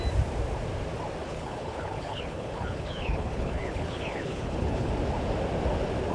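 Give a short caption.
Outdoor ambience of steady wind rumble on the microphone, with scattered faint bird calls.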